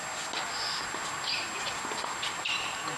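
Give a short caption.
Tennis rally on an outdoor hard court: a series of sharp knocks from the ball striking rackets and bouncing on the court, along with players' footsteps.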